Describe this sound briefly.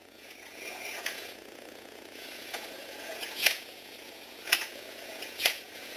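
Motorised Lego Technic walking robot clattering along.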